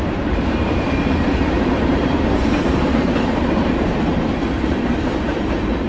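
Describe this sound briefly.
N scale model freight train of grain hoppers running past on the track.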